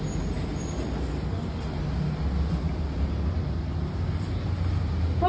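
A steady low rumble, swelling a little from about halfway through; a woman's voice starts just at the end.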